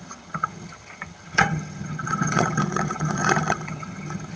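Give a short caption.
Scattered clicks and rattles from the moped.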